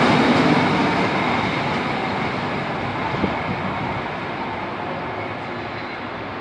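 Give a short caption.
S-Bahn train hauled by a DB class 143 electric locomotive rolling past and pulling away on departure.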